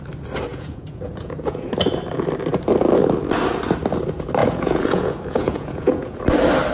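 A clear adhesive safety seal being peeled off a cardboard box, with a tearing, crackling sound as the box is handled and opened. There are two sharp clicks, about halfway through and near the end.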